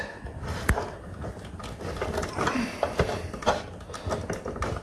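Hands handling insulated wires and fitting a conductor into a plastic terminal block: a few sharp, irregular clicks among soft handling noise.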